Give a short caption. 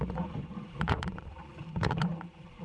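Wind buffeting the microphone over open water during a jukung sailing race, a gusty low rumble with frequent sharp knocks and slaps from the boat and water.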